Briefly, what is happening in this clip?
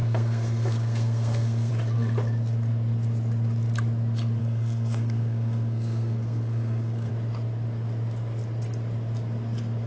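Steady low hum of a window air conditioner running, unchanging throughout. Faint scattered clicks come from eating french fries.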